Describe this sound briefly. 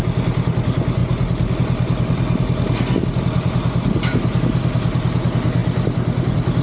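Honda Rebel 500's parallel-twin engine running steadily at low road speed, heard close up from the bike.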